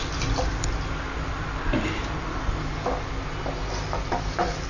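Water just poured into a hot kadai of sautéed vegetables, sizzling steadily, while a wooden spatula stirs through it and knocks lightly against the pan a few times.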